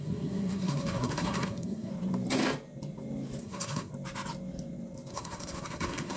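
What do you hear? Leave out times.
Kitchen knife slicing raw boneless chicken thigh into cubes on a wooden cutting board: soft scraping and cutting strokes of the blade through the meat and across the board.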